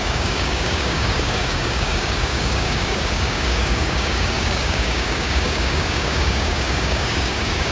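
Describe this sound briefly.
Steady rain falling on the leaves of a shrub: an even, unbroken hiss with no single drops standing out.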